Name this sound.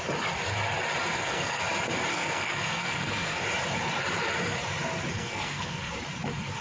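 sizzling keema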